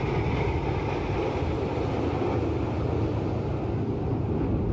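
Steady low rumble of jet aircraft flying over, with wind buffeting the microphone.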